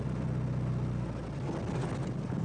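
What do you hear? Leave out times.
UAZ SUV's engine running steadily at low revs in first gear as the vehicle begins to pull through deep snow on plank-stepping wheels.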